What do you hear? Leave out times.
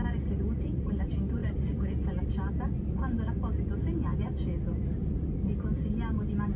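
Airbus A319 cabin noise during the climb: a loud, steady low drone of the jet engines and rushing air heard from inside the cabin, with a voice talking over it.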